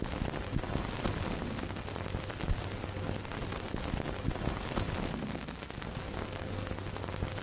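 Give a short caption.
Crackling static: a steady hiss scattered with irregular sharp clicks and pops over a faint low hum, like old film or record surface noise.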